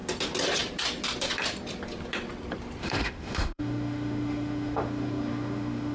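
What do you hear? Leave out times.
A rapid run of clicks, knocks and metallic clatter from a door's handle and deadbolt being worked.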